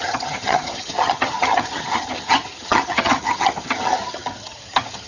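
Wooden spatula stirring, scraping and pressing thick moong dal paste around a wok, in irregular strokes over a light sizzle of ghee: the paste being roasted in ghee for halwa. The strokes thin out and get quieter near the end.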